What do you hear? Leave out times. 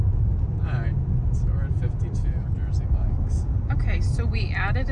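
Steady low road and tyre rumble inside a Tesla's cabin cruising at about 55 mph, with no engine note. Stretches of quiet, indistinct talk come and go over it.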